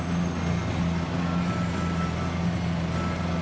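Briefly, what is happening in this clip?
Vehicle engines idling in stopped city traffic: a steady low hum that holds throughout, with faint higher tones above it.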